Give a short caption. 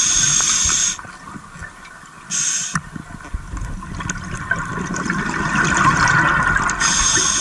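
Scuba diver breathing through a regulator underwater.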